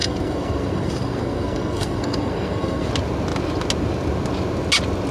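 A person chewing fried fish, with a few faint mouth clicks and two short, sharper mouth sounds near the end, over a steady hum inside a car.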